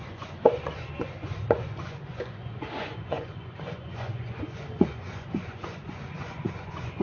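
Rolling pin worked back and forth over a sheet of rice-flour dough on a floured board: soft rubbing with scattered light knocks, the sharpest about half a second in.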